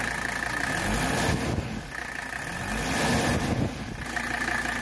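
A 1984 Mercedes-Benz 300TD's five-cylinder OM617 diesel idles and is revved twice by hand at the throttle linkage. The pitch rises and falls back each time, once about half a second in and again near the middle.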